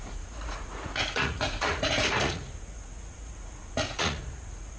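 Paintball gunfire: a quick string of sharp pops and knocks starting just over a second in, then two more around four seconds in.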